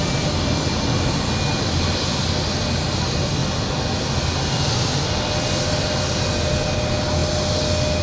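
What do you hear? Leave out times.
Turbofan engines of a Fuji Dream Airlines Embraer regional jet taxiing at low power.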